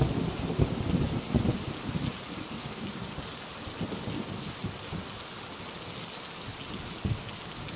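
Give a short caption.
Steady heavy rain with two rolls of thunder.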